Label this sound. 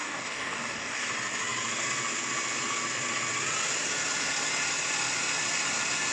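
drill press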